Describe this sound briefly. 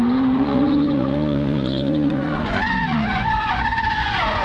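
Nissan 350Z drift car's engine held at high, near-steady revs through long slides, the revs dropping briefly and climbing back several times, with tyres squealing throughout.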